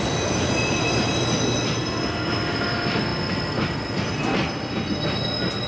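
Train running on the rails: a low rumble with steady high-pitched wheel squeal and a few knocks, easing off a little near the end.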